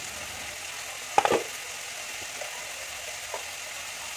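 Mixed vegetables (cauliflower, peas, carrots, beans) frying in ghee in a kadai. The steady sizzle starts as the lid comes off. There is a single short clink about one and a half seconds in.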